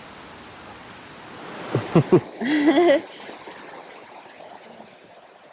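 Steady rushing hiss of falling water from the rainforest falls or stream. About one and a half seconds in come a few loud, quick sliding sounds and a short wavering voice, after which the hiss turns duller and fainter.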